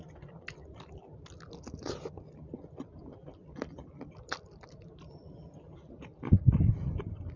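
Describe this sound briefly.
Close-miked chewing and biting of rice and fish curry, with many quick wet mouth clicks and smacks.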